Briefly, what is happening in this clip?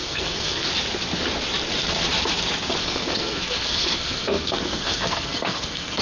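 Pet rats feeding from a bowl and shuffling in wood-shaving bedding: a steady patter of small clicks and rustles.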